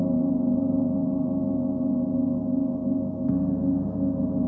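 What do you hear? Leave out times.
Large planetary gongs (Sun, Full Moon and Earth) played as a gong bath.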